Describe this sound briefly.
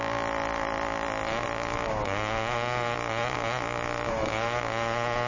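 Yamaha RX 180 two-stroke single-cylinder engine of a cross kart buggy at racing pace. It revs up and falls away again and again as the driver works the throttle through gears and corners.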